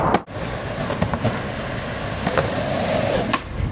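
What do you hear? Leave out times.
Skateboard wheels rolling on concrete with a steady grinding rumble, broken by several sharp clacks of boards popping and landing.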